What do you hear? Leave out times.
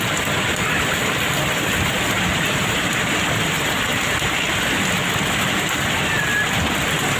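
Whole fish grilling on banana leaves over a charcoal grate, sizzling with a steady hiss and a few small crackles.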